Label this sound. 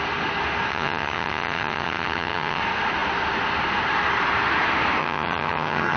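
hammer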